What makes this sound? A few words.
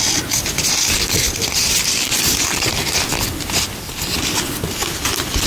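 palm leaves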